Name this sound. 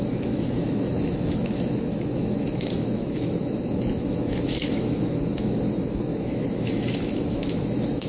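handling noise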